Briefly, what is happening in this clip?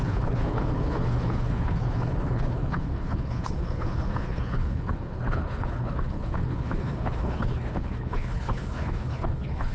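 A runner's regular footsteps on a concrete sidewalk, picked up by a head-mounted GoPro, over a steady low rumble of street traffic.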